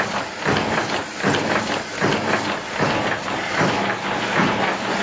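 Single-colour sheet-fed offset printing press running, a steady hum with a regular clatter of about two strokes a second as it cycles sheets through.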